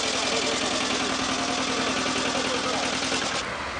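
An engine idling with a rapid, even knock, under people's talk. The sound changes abruptly near the end, its hiss dropping away.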